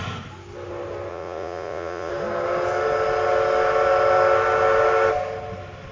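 Steam whistle of a Tobu C11 steam locomotive, one long blast of about five seconds. It starts about half a second in after some rushing train noise, grows louder, and cuts off sharply.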